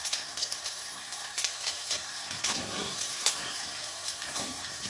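Bread slices frying in olive oil in a frying pan: a steady, fairly quiet sizzle with many small crackles and pops.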